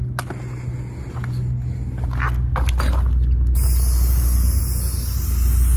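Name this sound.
spray can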